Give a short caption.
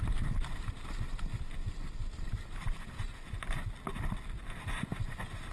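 Mountain bike riding fast over a rough, muddy track: a rumble of tyres and wind buffeting the microphone, with frequent clicks and rattles from the bike jolting over stones.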